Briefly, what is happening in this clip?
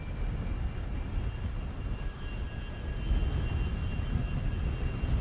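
Boeing 737-200's Pratt & Whitney JT8D jet engines running at taxi power as the airliner lines up on the runway.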